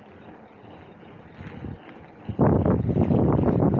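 Riding noise from a mountain bike on a paved path: a low steady rumble, then about two and a half seconds in, a sudden loud, rough buffeting of wind on the camera's microphone.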